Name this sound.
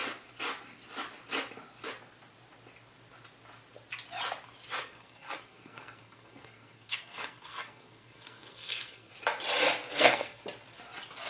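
ice chewing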